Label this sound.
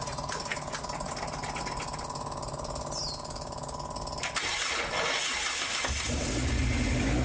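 car engine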